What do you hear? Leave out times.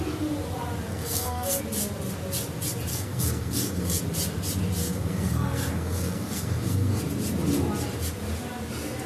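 Mühle R41 double-edge safety razor scraping through lathered beard stubble in a quick series of short strokes, faint.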